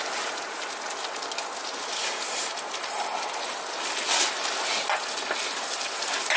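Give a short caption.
Pork belly sizzling on a camp grill: a steady frying hiss, with a few sharp clicks and taps scattered through it.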